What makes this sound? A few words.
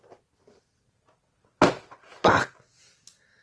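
cardboard box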